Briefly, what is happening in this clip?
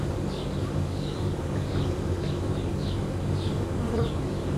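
A flying insect buzzing steadily close by.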